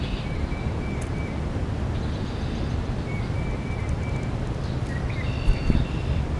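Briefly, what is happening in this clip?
Wild songbirds calling.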